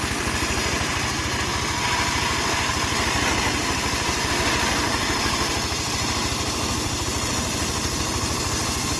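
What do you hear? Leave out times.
Engine-driven circular sawmill running steadily, its blade ripping lengthwise through a sengon log with a continuous hissing rasp.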